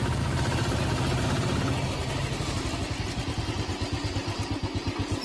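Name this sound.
motorcycle engine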